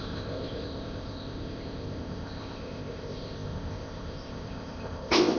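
Steady open-air background noise, then a single sudden loud crash-like hit about five seconds in that fades away over about a second.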